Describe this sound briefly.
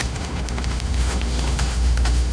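Rustling and snapping of tomato plant foliage as dried, yellowed lower leaves are plucked off by hand: a string of irregular sharp snaps and crackles over a low rumble.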